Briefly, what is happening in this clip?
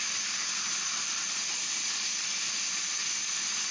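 Horizontal band sawmill running, its band saw blade cutting lengthwise through a log on the carriage.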